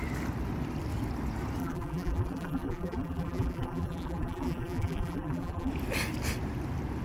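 Steady low rumble of wind on the microphone over the open river, with water moving. A short falling whistle at the very start and a couple of sharp clicks about six seconds in.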